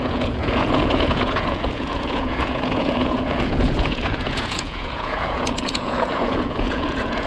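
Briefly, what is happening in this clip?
Fezzari La Sal Peak hardtail mountain bike rolling fast over slickrock and rocky dirt.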